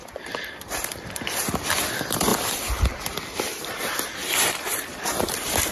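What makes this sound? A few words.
footsteps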